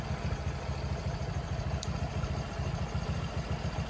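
Honda XRM110's small single-cylinder four-stroke engine idling steadily, a fast, even low chugging.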